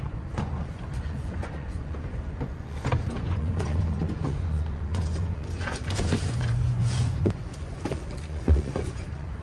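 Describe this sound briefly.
Low, steady engine rumble of idling vehicles, with scattered knocks and clunks of gear (a cooler box, table boards) being set down inside the car.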